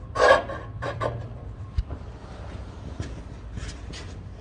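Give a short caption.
Soft scraping and scattered clicks of a steel steering shaft being worked up through its hole in a garden tractor's frame, with a man's breathing as he works in an awkward spot.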